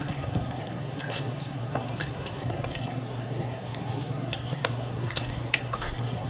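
A wooden spoon stirring a wet stew of chicken and vegetables in broth and condensed soup in a slow cooker crock: soft wet squishes and drips with faint light ticks of the spoon, over a steady low hum.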